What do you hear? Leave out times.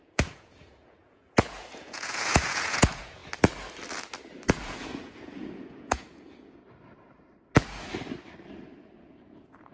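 Consumer aerial firework shells fired one after another from a fused rack: a rapid series of about twenty sharp bangs, as shells launch and break overhead, with crackling between them.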